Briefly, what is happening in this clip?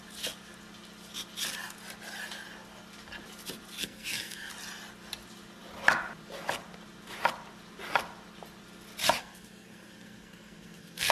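Kitchen knife cutting vegetables, asparagus among them, on a wooden cutting board.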